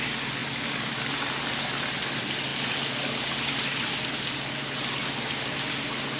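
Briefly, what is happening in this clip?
Water spraying steadily onto a rug during washing, with a constant low machine hum underneath.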